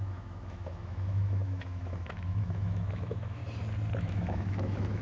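Lifted 2016 Ram 1500 pickup crawling slowly over a rocky gravel trail: a low, steady engine hum, with stones crunching and ticking under its mud-terrain tyres. It grows a little louder as the truck nears.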